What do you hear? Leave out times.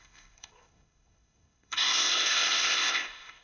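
Light clicks and handling noises.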